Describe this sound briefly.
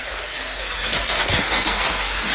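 Asian elephant pushing through dense jungle undergrowth.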